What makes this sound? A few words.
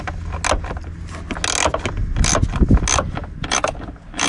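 ratchet wrench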